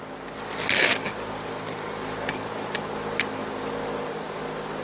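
A short rustling scrape about a second in, then a few light ticks, as a strand of chair cane is handled and drawn through the seat frame, over a faint steady hum.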